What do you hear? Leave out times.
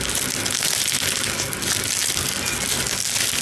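Yellow floam, clear slime packed with foam beads, being squeezed and pulled apart by hand, the beads crackling and popping in quick irregular clusters.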